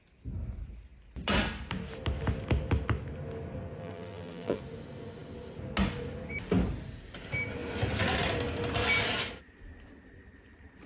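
Kitchen handling sounds: a quick series of clicks, taps and knocks, with sharp knocks about one and a half seconds in and again about six seconds in. A noisier, rustling stretch comes near the end, then it goes quiet.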